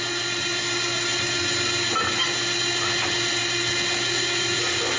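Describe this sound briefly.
C8H ChamferMate pipe beveling machine's 20 HP hydraulic power unit running steadily, a hum with several fixed tones.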